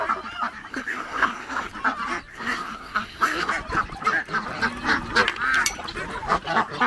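Large farmyard flock of domestic ducks and geese, with chickens among them, calling over one another at feeding time: a continuous jumble of many short overlapping honks and quacks.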